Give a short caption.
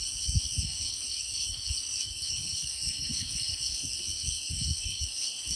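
Steady, high-pitched chorus of crickets, many insects calling at several pitches at once without a break. An uneven low rumble comes and goes underneath.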